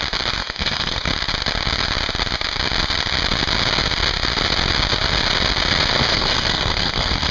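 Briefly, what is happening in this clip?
Eleven TNT Star Voyager ground fountains burning together.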